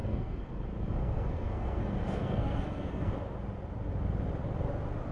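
Steady low rumble of a motorcycle ride: engine and road noise mixed with wind on the microphone.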